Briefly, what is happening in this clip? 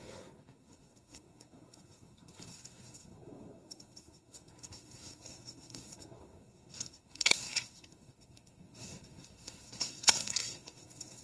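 Stanley aviation snips cutting thorns off lemon tree branches, with sharp snips now and then.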